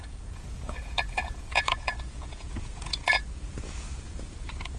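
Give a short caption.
A kitten batting small toy balls, making faint, scattered light clicks and taps, a few with a brief small ring.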